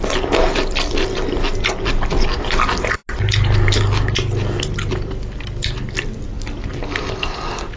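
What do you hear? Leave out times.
Close-miked chewing and biting of oily mutton leg-piece curry and rice eaten by hand, a steady run of small wet mouth clicks and smacks.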